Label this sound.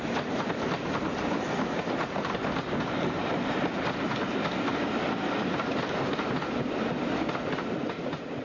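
steam train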